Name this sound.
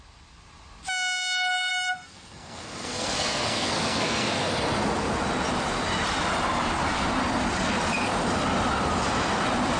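freight train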